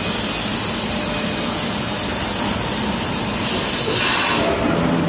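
Steady running noise of automatic sheet-metal line machinery, with one loud, sharp hiss lasting under a second about three and a half seconds in.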